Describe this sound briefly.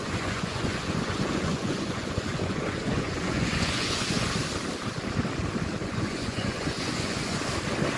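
Rough ocean surf breaking on the beach: a steady wash of waves with several louder breaks, and wind buffeting the microphone.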